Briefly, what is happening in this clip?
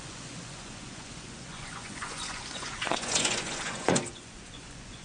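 Water splashing and sloshing in a pot as a guinea fowl is dunked in scalding water to loosen its feathers for plucking.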